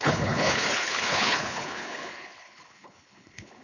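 A person's body plunging into a pond with one big splash about a quarter second in. The rush of churned water then dies away over the next two seconds.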